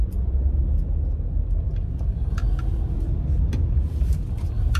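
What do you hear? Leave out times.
Car cabin noise while driving: a steady low rumble of engine and road, with a few light clicks and ticks scattered through it.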